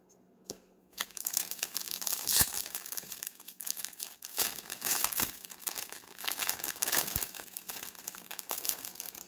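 Foil wrapper of a Topps Total baseball card pack crinkling and crackling as it is torn open and worked by hand, starting about half a second in.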